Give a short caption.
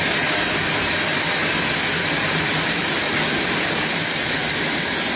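Sawmill band saw running steadily while its blade cuts through a log on the carriage.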